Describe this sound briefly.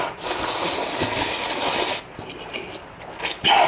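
Instant ramen noodles being slurped up from chopsticks.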